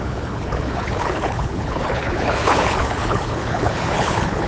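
Steady outdoor noise of wind on the microphone and water at the bank, with a couple of faint light knocks about halfway through and near the end.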